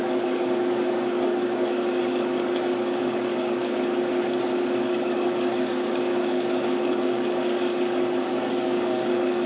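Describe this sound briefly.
Metal lathe running as a radius form tool takes a light finishing cut on a turning metal hub under a coolant mist spray: a steady machine hum with one clear pitch.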